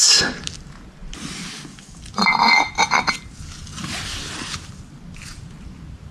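A few light metallic clinks and knocks about two and a half seconds in, from a steel brake caliper piston being handled against the caliper body, with soft rustling before and after.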